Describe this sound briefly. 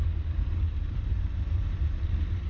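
Ducati Multistrada motorcycle running at a steady pace while being ridden, with a heavy, even low rumble throughout.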